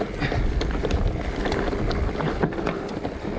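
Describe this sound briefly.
An electric mountain bike descending a trail: wind rushing over the microphone and tyres rolling over dirt and stones, with frequent small clicks and rattles.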